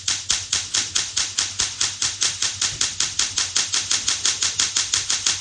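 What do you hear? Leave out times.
Tesla coil sparking.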